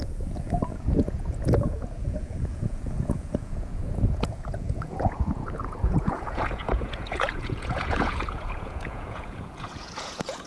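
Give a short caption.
Shallow surf water sloshing and splashing around an action camera held at and just under the surface, in an irregular run of splashes with wind on the microphone.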